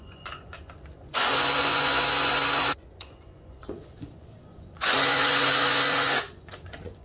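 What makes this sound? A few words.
power tool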